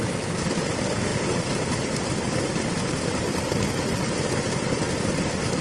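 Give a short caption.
Irrigation water gushing steadily from a pipe outlet onto the ground.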